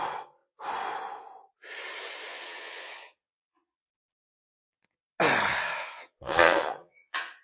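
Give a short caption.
A man breathing hard under exertion through the last reps of a cable lat-pulldown set, near failure. Sharp gasps and exhales come first.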